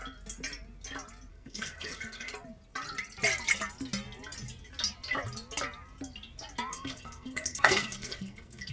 Sound effects > Objects / House appliances
old metal kettle with liquid shaking
Shaking an old, battered metal kettle with shallow water inside, resulting into nice pitch deformations. Recorded with Zoom H2.
kettle, liquid, metal, shaking